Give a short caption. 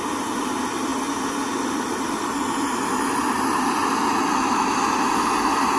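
Small canister gas camping stove burning steadily under an aluminium pot of water, a continuous hiss from the burner.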